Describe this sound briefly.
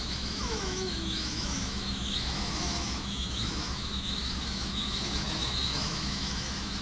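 Small toy quadcopter's propellers buzzing in flight.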